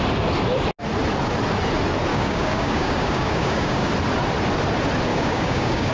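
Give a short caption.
Steady, loud rush of water from Niagara Falls, an even noise with no pitch or rhythm.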